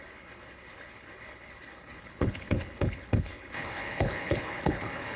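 Knocking on a car window from outside: four quick raps, a short pause, then three more.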